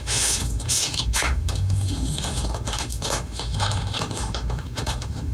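Packaging of a watch band, a cardboard box and its inserts, being handled: faint, irregular rustling and small clicks.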